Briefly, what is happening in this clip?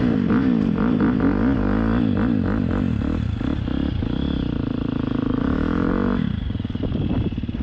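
Motocross bike engine heard from the bike itself.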